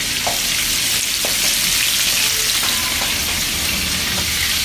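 Pork chops frying in hot shortening: a steady sizzle with faint scattered pops.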